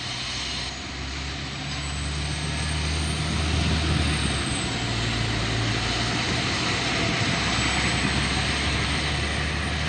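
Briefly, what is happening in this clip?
PESA SA135 diesel multiple unit pulling out of the platform and passing close by.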